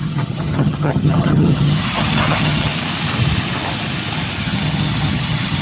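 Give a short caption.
A few knocks and clatter of a pan and stove being handled.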